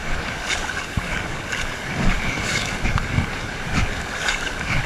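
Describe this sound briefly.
Shallow surf washing and breaking in slow swells, with frequent short splashes of water right at the microphone and some wind noise.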